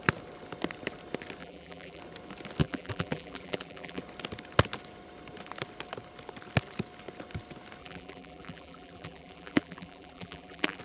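Falling precipitation striking close to the microphone: scattered sharp taps at irregular intervals, a few a second, some much louder than others, over a faint steady hum.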